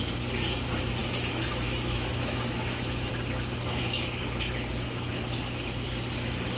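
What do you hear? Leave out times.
Aquarium water pump running with water splashing and trickling, over a steady hum.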